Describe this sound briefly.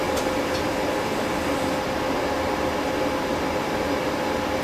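Steady background hum and hiss with a faint held whine in it, like a fan or air conditioner running.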